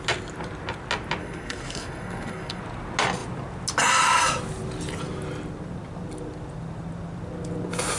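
A man's loud, breathy exhale through an open mouth about halfway through, breathing against the burn of a superhot chili pepper. Small scattered clicks and creaks come before it.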